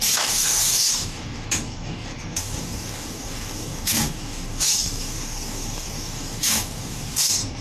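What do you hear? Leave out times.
Steady running rumble of a moving Metro-North Comet IV commuter rail coach, heard inside its restroom.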